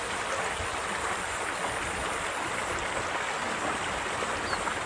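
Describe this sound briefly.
Steady rush of water flowing along a stone-lined irrigation channel.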